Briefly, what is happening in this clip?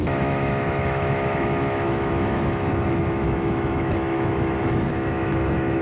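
Outboard motor on a speedboat running steadily at towing speed, a constant drone with several steady tones, over wind on the microphone and the rush of the wake.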